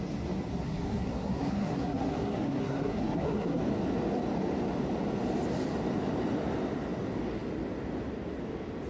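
New York City subway train rumbling out of the station: steel wheels on the rails, swelling to a peak in the first few seconds and then fading steadily as the train pulls away.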